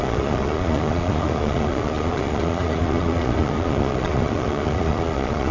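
Steady, even rushing noise of moving air, like a fan running, with a few faint high ticks scattered through it.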